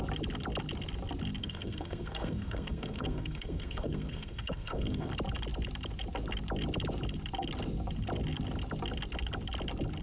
Rain on Wire Fence, Hanley Swan, Worcestershire, UK - Rain on Wire Fence
I imagine every Field Recordist tries their hand at attaching contact mics to a tight wire fence. Here is my version during a heavy summer rainstorm. The location is Wood Street an ancient drovers road.